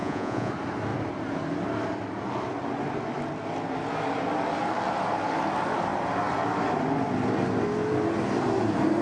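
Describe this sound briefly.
A pack of USRA Modified dirt-track race cars running laps at speed, their V8 engines blending, each engine note rising and falling as the cars go around the track.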